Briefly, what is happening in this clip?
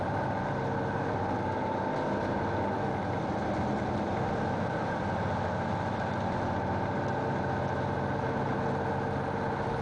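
2002 Neoplan AN460 articulated bus with a Detroit Diesel Series 60 inline-six diesel, running steadily and loudly. Several whining tones slowly rise and fall in pitch over the engine noise.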